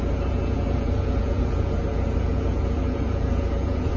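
Steady low rumble of a Mercedes-Benz O500RS 1836 coach running, even in level with no distinct events.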